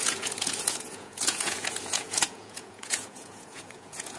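Plastic courier mailer and paper invoice being handled, rustling and crinkling in irregular short bursts.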